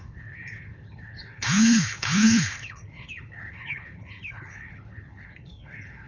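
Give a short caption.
Small birds chirping on and off over a low steady background hum.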